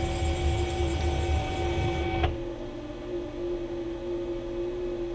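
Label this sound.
CNC router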